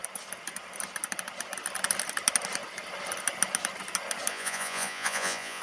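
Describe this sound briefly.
Metal chopsticks clicking and scraping rapidly against a glass food container as raw egg is beaten into cooked rice.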